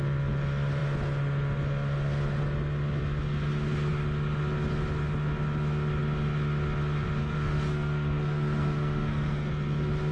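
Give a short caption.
Small outboard motor driving a boat under way, running steadily.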